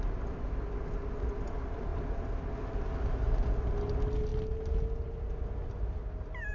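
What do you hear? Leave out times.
Steady low road rumble inside a moving car.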